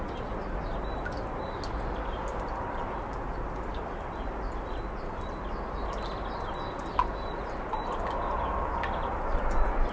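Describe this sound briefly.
Steady rushing of white-water river rapids, swelling and easing slowly.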